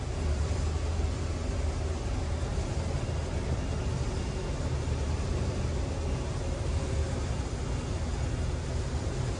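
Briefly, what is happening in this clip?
1978 Gleaner F2 combine running steadily while harvesting soybeans with its 13-foot soybean head.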